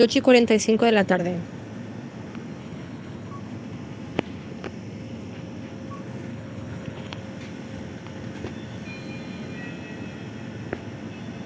Soundscapes > Indoors
In this recording, you can hear the different sounds of a waiting room at the Almazora Health Center. Recorded on October 17, 2025.